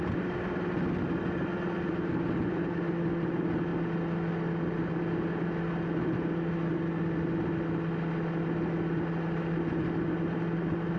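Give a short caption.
Engine and road noise heard inside a vehicle's cab while it cruises steadily along a highway: a constant drone with a steady low hum and no change in speed.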